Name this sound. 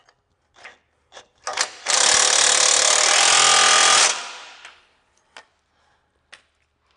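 impact wrench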